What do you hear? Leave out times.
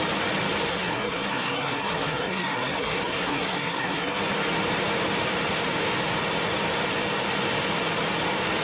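Kraft paper slitting and rewinding machine running steadily, a loud, even mechanical din as a wide paper roll is cut into narrow strips.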